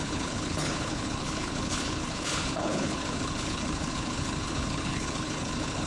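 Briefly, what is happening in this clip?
Forklift engine idling steadily.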